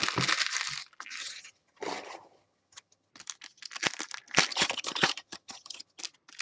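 Foil trading card pack wrappers crinkling and tearing as packs are ripped open and the cards pulled out, in irregular bursts with short snaps and brief pauses between them.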